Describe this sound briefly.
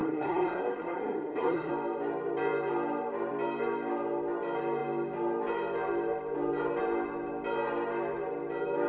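Four 1949 Weule hard-cast iron church bells, tuned d', f', g' and b-flat', swinging together in a partial peal, their strikes overlapping in a continuous, dense ringing. Their strike notes are noticeably out of line with one another, a badly distorted strike-tone line typical of these ageing iron bells.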